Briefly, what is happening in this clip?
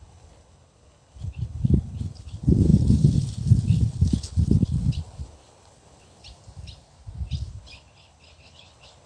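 Small birds calling with short, high chip notes repeated over and over.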